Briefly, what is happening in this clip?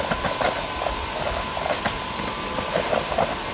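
Soft, irregular knocks and rustles of two people moving through a bo staff form on grass, stepping and handling long wooden staffs, over a faint steady tone.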